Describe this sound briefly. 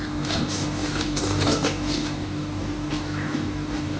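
Close-miked eating sounds of a person eating rice and pork by hand.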